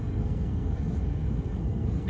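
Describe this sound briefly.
Airbus A321 cabin noise during descent: a steady, loud rush of air and engine with a faint engine hum whose pitch drifts slowly.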